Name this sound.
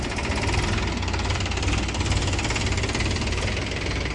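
diesel engine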